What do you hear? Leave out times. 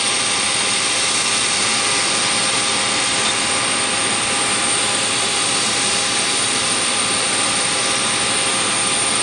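Parked Boeing 737's auxiliary power unit running: a steady rushing hiss with several constant whining tones.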